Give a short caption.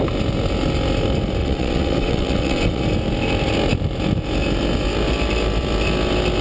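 The engine of a Falcon XP single-seat ultralight runs steadily in flight, a continuous drone with air rushing past.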